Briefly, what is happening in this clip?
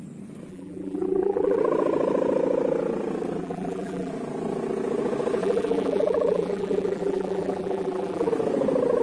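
Sendaren.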